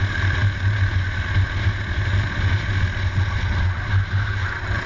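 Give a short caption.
Four-stroke racing kart engine running hard at speed, heard from on board; steady throughout with only small rises and falls.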